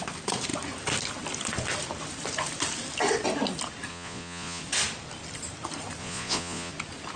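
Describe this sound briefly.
A person biting and chewing slices of soft ripe papaya, with faint mouth sounds and many small clicks throughout.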